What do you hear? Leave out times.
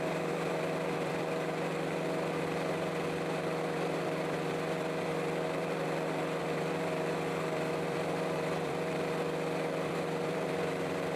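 Multirotor drone's motors and propellers buzzing steadily: a constant, even-pitched hum with several steady tones.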